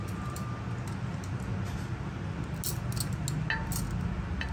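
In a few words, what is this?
tongs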